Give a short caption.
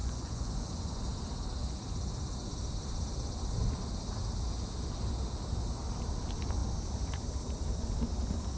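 A steady, high-pitched chorus of insects, with a low rumble underneath and a few faint clicks.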